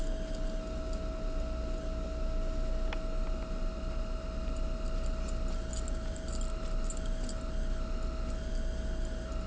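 Light metallic jingling of a gold charm bracelet's dangling charms, scattered small clinks that come more often in the second half, over a steady low hum with a constant tone.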